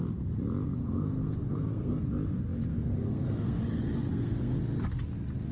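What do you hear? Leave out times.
ATV engines revving up and easing off over and over as the quads are ridden through mud and along a dirt trail, with scattered sharp knocks.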